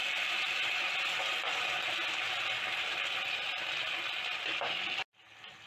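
Tomato pulp with onions sizzling steadily in a nonstick pan as a spatula stirs it, with a few light scrapes against the pan. The sound cuts off suddenly near the end.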